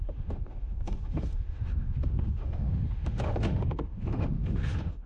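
Wind buffeting the microphone on open water, a steady low rumble, with scattered knocks and rustles of handling on the kayak.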